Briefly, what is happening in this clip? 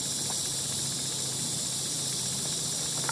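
Steady high-pitched hiss of an insect chorus in woodland.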